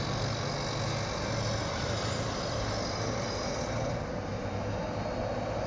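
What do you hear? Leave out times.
Heavy diesel construction machinery running steadily: a low engine drone under a constant hiss of noise.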